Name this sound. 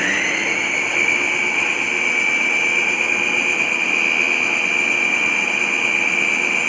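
food processor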